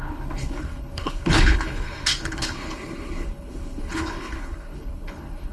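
Wire strippers working on 12-gauge copper conductors: a sharp click about one and a half seconds in as the insulation is cut and pulled off, then a few lighter clicks and handling noise.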